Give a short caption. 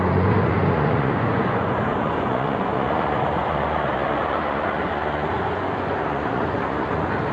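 Diesel engines of articulated lorries pulling away close by, one after another, a deep steady engine drone.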